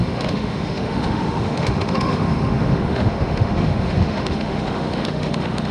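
Wind rushing over the microphone of a camera on a cyclocross bike riding across bumpy grass, with a low rolling rumble and frequent small clicks and rattles.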